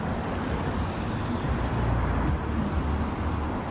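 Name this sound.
jet engine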